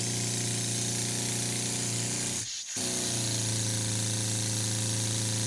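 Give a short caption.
Scratch-built two-cylinder miniature steam engine for a G-scale Climax locomotive, running fast on test: a steady buzzing hum over a constant hiss.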